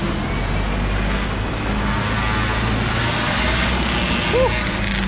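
A city bus's engine running close by in heavy street traffic: a loud, steady low drone with a faint whine above it.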